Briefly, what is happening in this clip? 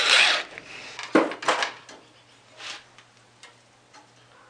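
Power drill driving screws to fix a CNC frame's rail, its motor pitch wavering up and down as the trigger is worked and the screw loads.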